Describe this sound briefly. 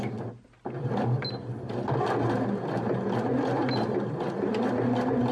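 Janome DKS100 sewing machine stitching a seam through needlecord fabric.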